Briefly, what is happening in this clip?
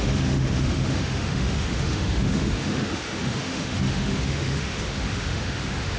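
Thunderstorm: steady rain falling with rolling thunder.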